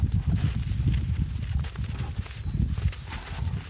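Black bears play-fighting in snow, making low grunts and growls, with scuffling and scattered short clicks as they wrestle.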